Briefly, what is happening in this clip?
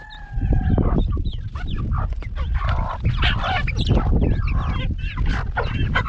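Flock of free-range village chickens clucking and cheeping as they peck at feed, many short overlapping calls.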